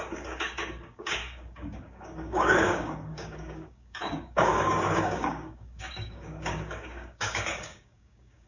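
Brother electric sewing machine running in several short bursts of stitching, the longest about halfway through, stopping about 8 seconds in: a few tacking stitches to hold a ribbon in place.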